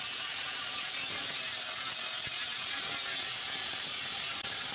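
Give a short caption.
Electric angle grinder running at full speed with a steady high-pitched whine as it works the wooden bench frame, the pitch dipping slightly under load.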